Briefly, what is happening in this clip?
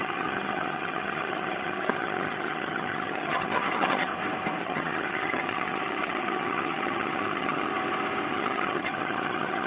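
High-speed CoreXY 3D printer printing PLA with very high acceleration: the stepper motors whir and buzz in quickly shifting pitches as the toolhead darts back and forth, over a steady tone.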